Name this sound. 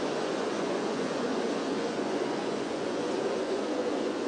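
rushing noise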